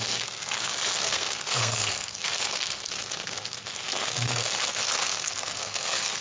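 Clear plastic polybag crinkling and crackling as it is handled and squeezed, a T-shirt sealed inside.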